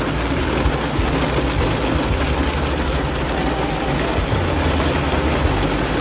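Heavy rain on a car's roof and windows, heard from inside the cabin as a steady hiss over the car's low rumble.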